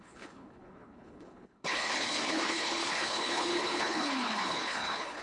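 An old Hamilton Beach micro mini food processor grinding graham crackers into crumbs. A few small handling clicks come first. About two seconds in the motor starts with a sudden whir, quickly rises to a steady hum and runs for about two seconds. Near the end its pitch falls and it fades out as the motor spins down.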